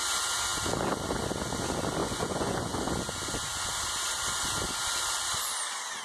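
L5 electric paddle mixer running steadily, its paddle churning drywall joint compound in a bucket. About five seconds in it is switched off and its whine falls away as the motor winds down, followed by a single knock.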